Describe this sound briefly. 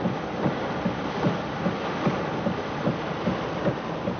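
Heavy rain beating on a vehicle's roof and windshield, heard from inside the cab.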